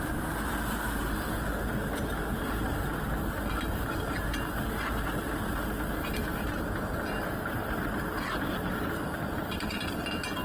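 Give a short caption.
Miniature steam locomotive, a Romulus, running along the track: a steady hiss of steam with the running noise of the engine.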